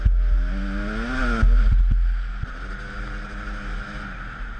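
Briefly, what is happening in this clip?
125 cc two-stroke enduro motorcycle engine running under throttle.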